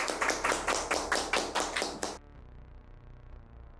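Hands clapping quickly in a small room, about six claps a second, stopping abruptly about two and a half seconds in. After that only a faint low background remains.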